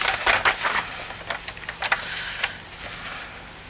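A plastic paper trimmer and a sheet of printed paper being handled on a cutting mat: a few light plastic clacks, the loudest about half a second in, then soft paper sliding and rustling as the sheet is lined up under the trimmer's arm.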